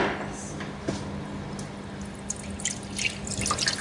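Residual engine coolant dripping and trickling out of a just-loosened hose joint on a plastic coolant housing, starting as a few drips and becoming a denser, louder patter toward the end. A brief scrape comes right at the start.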